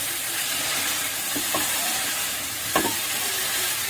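Oil sizzling in a nonstick frying pan as batter-fried egg pieces are stirred with a plastic spatula, with a few short clicks of the spatula against the pan.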